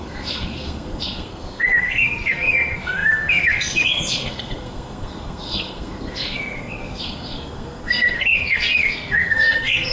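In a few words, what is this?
bird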